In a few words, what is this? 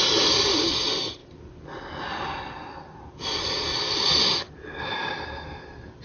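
breathing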